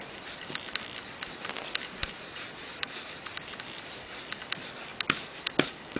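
Wax crayon scribbling on paper: irregular taps and scratches of quick colouring strokes, with a few sharper taps about four and a half to five and a half seconds in.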